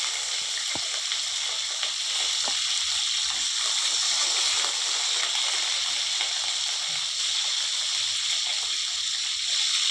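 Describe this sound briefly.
Cauliflower florets and potato pieces frying in hot ghee and oil in a kadhai: a steady sizzle, with a couple of light clicks.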